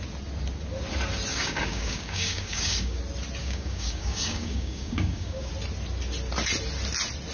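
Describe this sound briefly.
Scrapes, knocks and clinks of a metal hand trowel (khurpa) working against a cement flower pot and its soil, loosening a plant that the gardener suspects is root-bound.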